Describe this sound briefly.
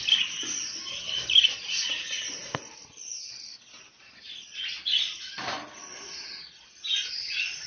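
Budgerigars chirping and chattering in many short, high calls.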